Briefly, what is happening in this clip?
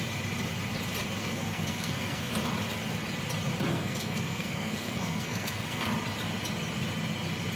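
Small gas-fired (LPG) peanut roaster running with its burner lit: a steady low hum under an even hiss. A few light knocks are heard.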